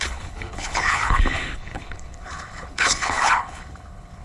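A spoon stirring and scraping through diced fish and vegetables in a bowl: two rough scraping strokes, about a second in and three seconds in, with a few light clicks.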